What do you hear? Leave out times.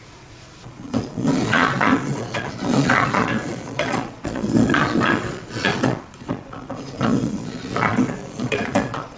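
Trix Track marble run's lever-worked step lift clattering as balls are pushed up its steps.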